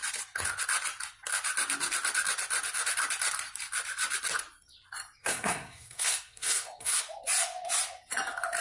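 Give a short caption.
Sandpaper rubbed by hand on a small rusty steel part of a bike horn, a fast back-and-forth scratching with short pauses, removing the rust.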